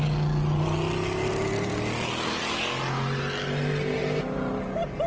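Twin-turbo LS3 V8 accelerating hard, its pitch rising steadily for about four seconds before easing off, heard from inside a following car.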